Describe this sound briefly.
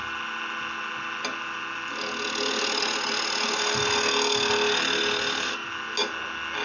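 Wood lathe running with a steady motor hum while a chisel cuts grooves into the spinning wooden cylinder.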